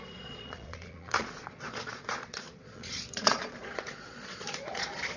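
A plastic packet of jumper wires being cut open with a snap-off utility knife and handled: crinkling plastic with scattered sharp clicks and scrapes, the loudest click about three seconds in.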